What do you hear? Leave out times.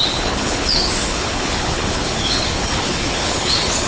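Several small birds chirping and calling in woodland, many short high notes in scattered runs over a steady background hiss.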